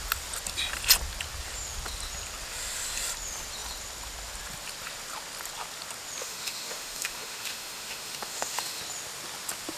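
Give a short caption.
Close-up mouth sounds of eating with the hands: chewing, lip smacks and sucking at chicken bones for the marrow, with small scattered clicks from fingers working through rice and meat.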